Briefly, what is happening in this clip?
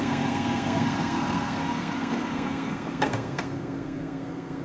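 An air fryer oven's fan running on with a steady hum after the oven is switched off, blowing out the heat as a self-protection cooling run.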